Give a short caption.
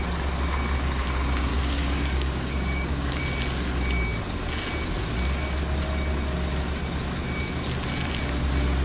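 Heavy truck's diesel engine running low and steady while the truck reverses slowly.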